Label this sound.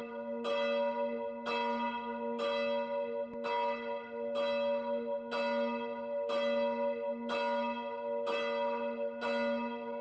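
church bell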